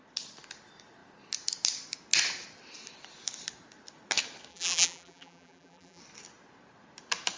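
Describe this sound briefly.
Plastic wrap being torn and pulled off an AirPods Pro box: irregular crinkles and sharp rips.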